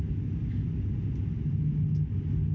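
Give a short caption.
Cabin noise of a Cebu Pacific ATR 72 turboprop airliner in flight: a steady, loud low rumble of the engines, propellers and airflow.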